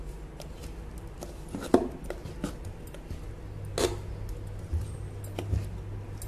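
A steel spoon stirring watered-down idli batter in a metal vessel, with soft scraping and scattered knocks against the pot, two of them louder about two and four seconds in.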